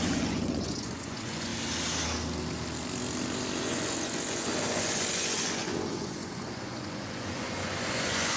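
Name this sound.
motorcycle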